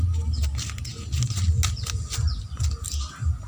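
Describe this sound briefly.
Dry corn husks and leaves crackling and tearing as ears of corn are pulled from the stalk and husked by hand, in many sharp, irregular crackles over a low rumble.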